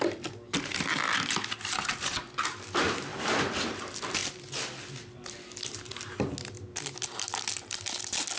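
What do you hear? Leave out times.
Foil trading-card pack wrappers crinkling and tearing as Bowman Chrome baseball card packs are ripped open one after another, in irregular rustling bursts.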